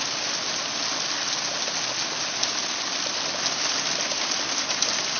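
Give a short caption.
Thunderstorm: steady heavy rain hissing and pattering.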